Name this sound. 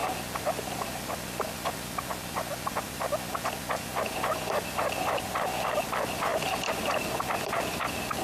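partridge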